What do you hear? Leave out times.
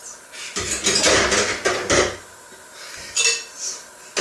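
Dishes and utensils clattering in a kitchen.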